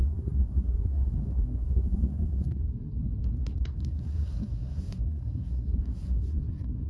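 Steady low rumble of a large ferry underway, its engines and hull vibration heard inside a passenger cabin. A few faint clicks come a little past halfway.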